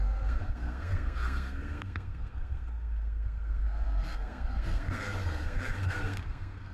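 KTM dirt bike engine revving up and down over and over as the bike rides a trail, with a couple of sharp clicks about one and a half seconds in.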